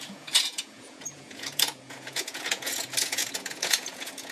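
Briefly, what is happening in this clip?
Irregular clicks and rattles of a screwdriver and plastic parts being handled inside a Brother MFC-J3530DW inkjet printer during disassembly.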